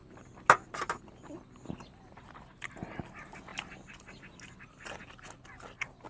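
A person eating: a slurp of soupy curry from a spoon near the start, then chewing and mouth smacks with scattered sharp clicks, the loudest about half a second in.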